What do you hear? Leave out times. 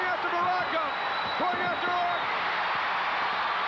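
Arena crowd yelling and cheering loudly, individual shouts rising over a steady roar of voices.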